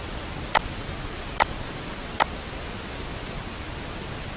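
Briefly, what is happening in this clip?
Computer mouse button clicks over near silence: seven sharp single clicks.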